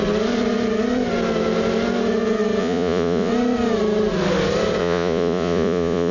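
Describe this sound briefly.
QAV210 FPV racing quadcopter's four Cobra 2300 brushless motors and propellers whining in flight, the pitch rising and falling as the throttle changes.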